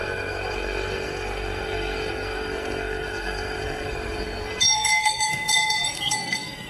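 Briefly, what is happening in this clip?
Livestock bleating.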